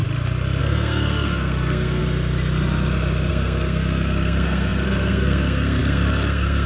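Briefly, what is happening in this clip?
Honda Verza 150's single-cylinder engine running as the motorcycle rides along.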